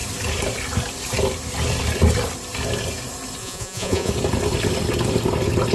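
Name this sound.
water tap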